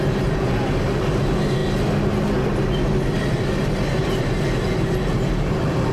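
Steady engine and road rumble inside a vehicle driving slowly over a rough stone-paved street.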